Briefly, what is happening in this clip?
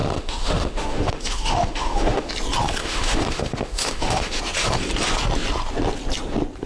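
Crushed ice being bitten and chewed close to the microphone: loud, dense, irregular crunching that keeps up without a break.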